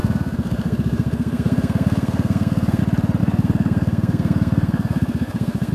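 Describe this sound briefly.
Motorcycle engine running steadily while riding along a dirt track.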